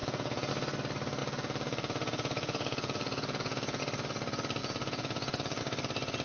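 An engine running steadily at an even speed with a fast, regular pulse.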